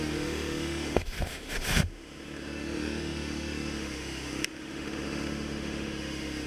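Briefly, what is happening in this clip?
Yamaha Raptor 700R quad's single-cylinder four-stroke engine running under way, its pitch rising and falling with the throttle.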